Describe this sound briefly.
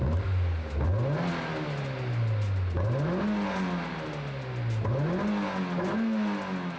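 Honda S2000 (AP2) 2.2-litre four-cylinder engine breathing through an ASM I.S.Design aftermarket silencer kit, revved in about six free-revving blips, each rising quickly and falling back slowly.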